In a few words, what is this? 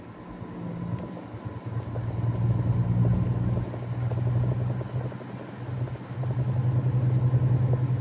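truck engine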